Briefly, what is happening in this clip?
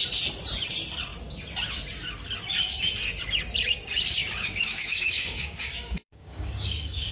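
A group of budgerigars chattering and chirping, many quick high calls overlapping.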